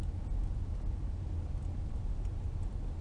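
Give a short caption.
Steady low rumble of a car driving slowly, heard inside the cabin.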